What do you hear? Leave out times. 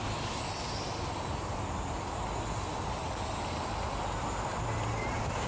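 A Syma toy quadcopter's small motors whirring over a steady outdoor hiss, with a faint whine that rises and falls in pitch.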